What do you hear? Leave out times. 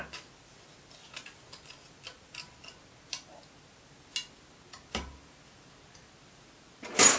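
Scattered small clicks and taps as hand tools and a thin drinks-can aluminium template are handled at a steel bench vise.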